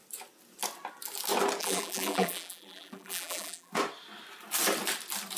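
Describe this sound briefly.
Packaging being opened by hand: irregular rustling, scraping and tearing with sharp little clicks.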